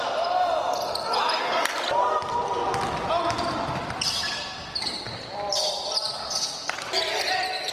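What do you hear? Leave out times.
Basketball bouncing on the sports-hall floor as players dribble during a game, with voices calling out across the hall.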